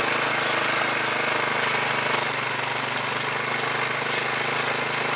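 Small engine of a farm vehicle running steadily with an even, low drone as it moves along.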